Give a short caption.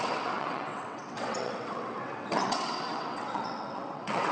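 One-wall racquetball rally: repeated sharp smacks of the ball off racquets, the front wall and the floor, echoing in a large hall, over background voices.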